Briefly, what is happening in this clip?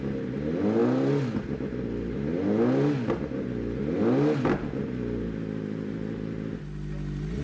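BMW M1000RR superbike's inline-four engine on a dyno, revved again and again.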